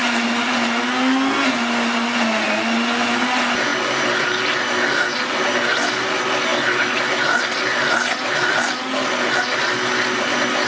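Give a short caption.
A couple of light clicks.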